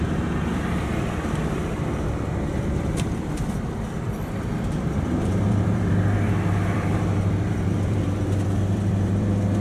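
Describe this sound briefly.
Steady road and engine noise inside a moving car's cabin, with a constant low drone while it cruises.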